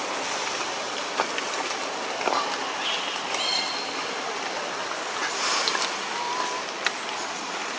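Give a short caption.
Forest background.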